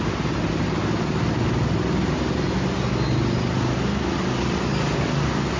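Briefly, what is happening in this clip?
Intercity bus engine running as the bus pulls away and drives off, with traffic noise.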